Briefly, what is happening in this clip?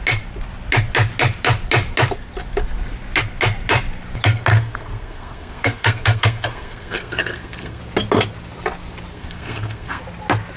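Hammer striking a wood chisel to chop a mortise into a timber beam.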